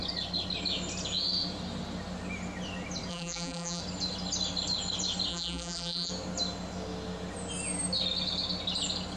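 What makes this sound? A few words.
bird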